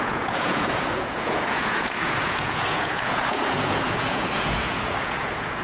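Ice hockey play in an indoor rink: a steady hiss of skate blades on the ice, cut by sharp clacks of sticks and puck several times.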